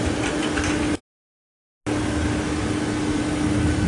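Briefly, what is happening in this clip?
Thunderstorm ambience.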